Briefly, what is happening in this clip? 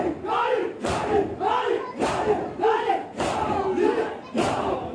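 A large crowd of mourners performing matam: many hands striking bare chests together in a steady beat of sharp slaps, under the massed shouting of the crowd.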